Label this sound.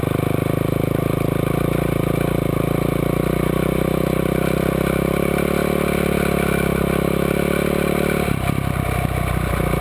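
ATV engine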